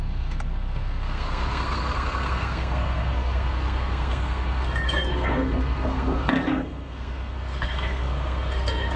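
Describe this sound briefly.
Heavy diesel semi-truck engine idling steadily.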